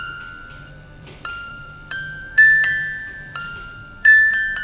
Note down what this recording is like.
17.11.2008 15:00 zigarettendose, anzünder, spieluhr (dr. schiwago), plastik, versteckt in einem buchimitat von goethes "leiden des jungen w."